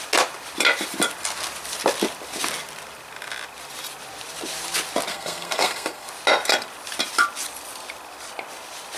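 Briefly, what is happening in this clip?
An old wheelbarrow tire and its inner tube being worked off a steel rim by hand: irregular clinks and knocks of the metal rim, with rubber scuffing and rustling in between.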